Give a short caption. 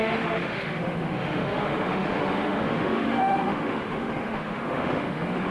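Racing sports car engines running hard at speed, a dense steady drone with no single pass standing out.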